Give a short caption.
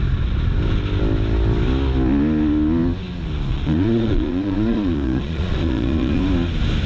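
Motocross dirt bike engine, heard from the rider's helmet, revving hard as it accelerates, its pitch climbing and dropping back again and again through the lap.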